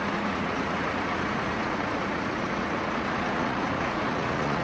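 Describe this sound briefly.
Peterbilt semi-truck's diesel engine running as the tractor-trailer manoeuvres slowly, heard at a distance over a steady noise haze.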